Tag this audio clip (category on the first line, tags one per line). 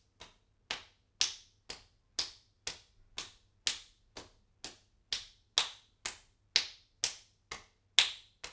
Sound effects > Human sounds and actions
Applaud
Applauding
Applause
AV2
clap
clapping
FR-AV2
individual
indoor
NT5
person
Rode
solo
Solo-crowd
Tascam
XY